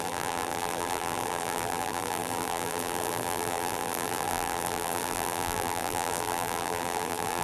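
Steady kitchen hum and whooshing noise with a low drone and a few faint ticks, while eggs cook in the omelette pan on the stove.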